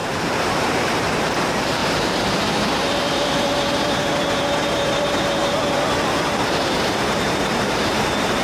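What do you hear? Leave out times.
Tirathgarh waterfall's water rushing and pouring over the rocks, a steady roar that doesn't change.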